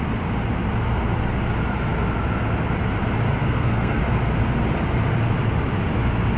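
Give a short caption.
Keio 7000 series electric train running, heard from inside the car.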